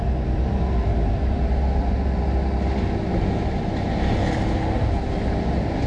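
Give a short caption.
Komatsu PC78 excavator's diesel engine running steadily under hydraulic load, heard from inside the cab.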